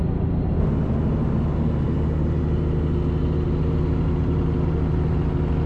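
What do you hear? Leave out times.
Loaded ProStar tractor-trailer's diesel engine pulling steadily under load on an uphill grade.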